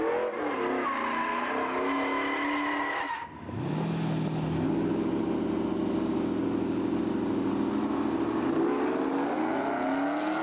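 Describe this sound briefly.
Ford F-150 SVT Lightning pickup's supercharged V8 revved and held at high revs during a burnout, its rear tyres spinning on the pavement.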